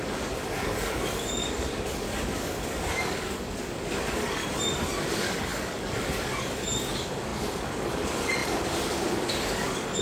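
A slow freight train of refrigerated boxcars rolling past at close range: a steady rumble of steel wheels on the rails, with short, irregular high squeals from the wheels every second or two.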